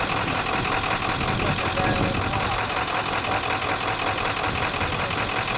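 A vehicle engine idling steadily.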